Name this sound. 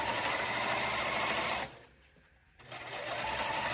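sewing machine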